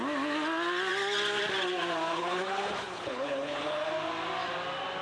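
Lamborghini Aventador's V12 launched hard from the start line, revs climbing steeply and running up through the gears, with upshifts after about a second and a half and again at about three seconds.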